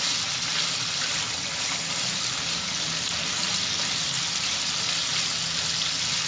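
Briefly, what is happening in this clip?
Strips of marinated chicken breast sizzling steadily in hot oil and butter in a frying pan over high heat, turned and stirred with a spatula.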